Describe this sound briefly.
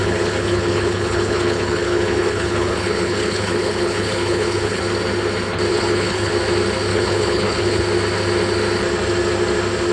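Metal lathe running steadily, its motor and gearbox giving an even hum, while a carbide-insert tool makes a turning pass along a steel shaft.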